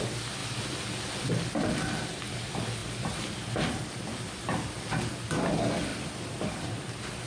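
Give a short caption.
Minced meat and tomatoes frying with a steady sizzle in a pan while a spatula stirs and scrapes through them, making a string of short scrapes and knocks against the pan.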